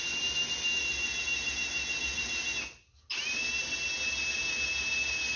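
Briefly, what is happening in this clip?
Cordless drill boring a hole through the thin sheet-metal body of a 60-series Land Cruiser.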